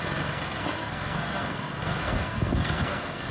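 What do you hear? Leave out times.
Engine of a small tracked carrier running with a steady low chug as it crawls down an embankment.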